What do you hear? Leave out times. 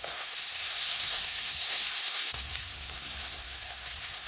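Diced onion frying in hot oil with cumin seeds in a nonstick pan: a steady sizzle, stirred with a spatula, growing gradually quieter as the onion settles in the oil.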